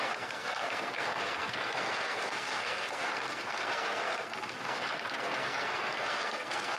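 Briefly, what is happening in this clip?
Hay being chopped in a chaff cutter as it is fed in by hand, with the knife wheel spinning: a steady, dense rustling mechanical noise that swells a little as each armful goes in.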